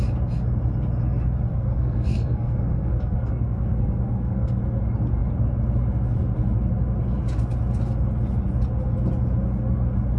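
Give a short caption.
Cabin noise inside an E353 series limited express electric train: a steady low rumble and hum, with scattered light clicks and one short clatter late on.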